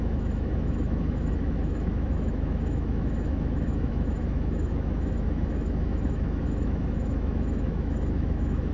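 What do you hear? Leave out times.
Heavy truck's diesel engine idling steadily, a low drone heard from inside the cab.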